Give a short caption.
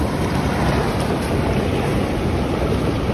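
A steady rushing noise, even from low to high pitches, with no distinct events in it.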